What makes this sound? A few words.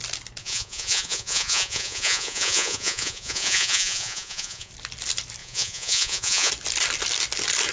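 card packs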